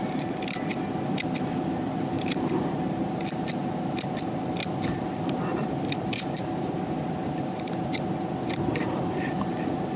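Curved fly-tying scissors snipping, with short sharp cuts at an irregular pace, about one to two a second, as they trim stray fibres from the fly's body to a taper.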